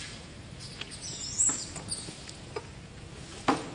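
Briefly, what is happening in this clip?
Baby macaque giving short, high-pitched squeaks and squeals while it is grabbed and held by a young macaque, with a few scuffling clicks.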